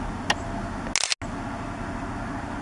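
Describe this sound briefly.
Steady low rumble of distant city traffic.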